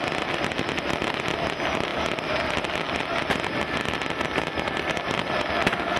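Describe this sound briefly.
Fireworks and firecrackers crackling in a dense, unbroken barrage of rapid pops.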